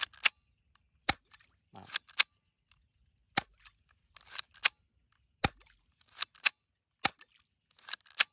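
Gas-powered 1911-style BB pistol firing repeatedly: about a dozen sharp cracks, roughly one every half to one second, several coming in quick pairs.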